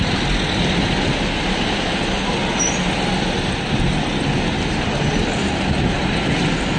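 Steady city-street traffic noise: a continuous low rumble of passing road vehicles.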